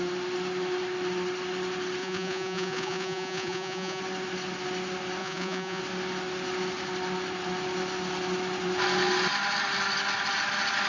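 Claas Jaguar 840 forage harvester chopping standing maize, a steady machine sound with a constant whine, mixed with the tractor running alongside. About nine seconds in it becomes louder and hissier.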